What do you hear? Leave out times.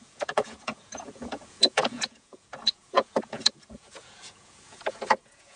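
Small glass shot glasses clinking against one another and against wood as they are set into a wooden rack: many quick clinks, some with a brief high ring.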